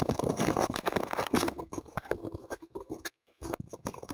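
Dense crackling and scraping noise on the microphone, like handling noise, thinning out after about two seconds, stopping briefly past three seconds and returning near the end.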